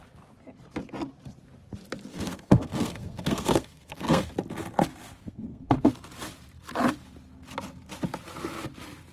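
Plastic scoop scraping and shovelling dry wood shavings in a wooden nesting box: a run of irregular crunchy rustles that gets busier about two seconds in.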